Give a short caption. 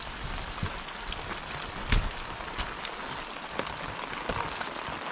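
Steady rain falling, with a constant patter of drops.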